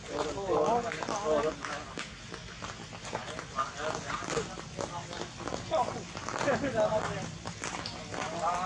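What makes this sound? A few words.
voice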